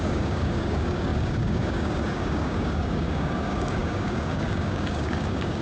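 A hearse and black Jaguar XJ cars passing close by, a steady road and engine noise, with a couple of sharp clicks near the end.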